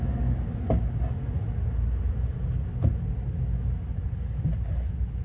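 Three sharp clicks, about half a second in, a little past the middle and near the end, from a switchblade knife being handled, over a low steady rumble.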